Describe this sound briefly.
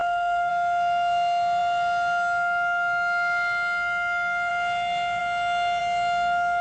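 Federal Signal 508 rotating electromechanical warning siren sounding a steady single tone at full speed for its monthly test.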